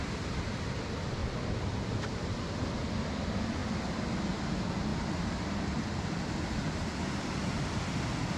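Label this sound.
waterfall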